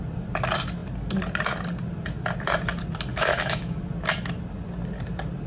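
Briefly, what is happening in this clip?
Lipstick tubes and makeup brushes clicking and clattering against each other as they are handled in a clear plastic makeup bag.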